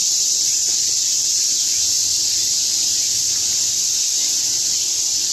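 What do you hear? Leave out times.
Steady, high-pitched insect chorus, unbroken throughout.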